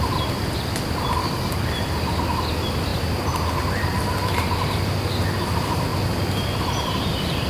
水上, 桃米里 Nantou County - birds sound
In the woods, birds sound
Zoom H2n MS+XY
Puli Township, 水上巷, 19 April 2016